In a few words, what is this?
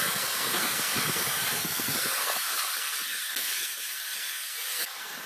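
power tool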